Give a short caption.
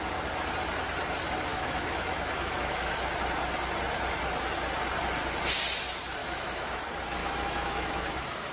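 A machine running steadily and loudly.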